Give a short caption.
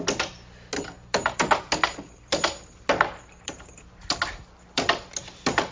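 Hammers driving nails into wooden roof rafters.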